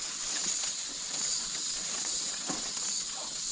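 Forest ambience: a steady high-pitched insect drone that swells slightly now and then, with faint scattered rustles and clicks.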